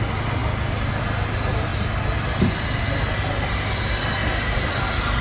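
Stanley steam car standing fired up, giving a steady low rumble with an even hiss of steam.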